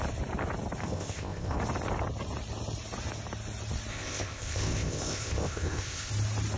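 Speedboat engine running steadily under way, a low drone that grows stronger in the second half. Water rushes past the hull, and wind buffets the microphone.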